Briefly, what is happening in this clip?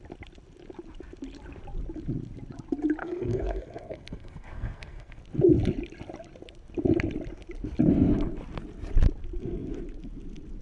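Underwater bubbling from a scuba diver's exhalations: irregular bursts of rising bubbles that gurgle and rumble, clustered in several breaths out.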